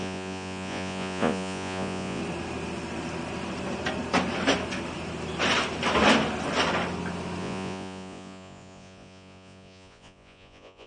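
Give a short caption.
Excavator's diesel engine running steadily while its ZATO hydraulic steel shears work a scrap steel pile, with repeated sharp clanks and crunches of scrap metal being bitten and shifted.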